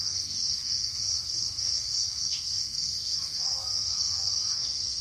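Insects calling: a steady, high-pitched buzzing chorus that pulses about four times a second.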